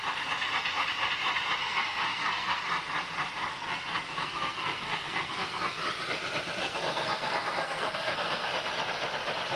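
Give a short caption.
Norfolk and Western steam locomotives working hard upgrade.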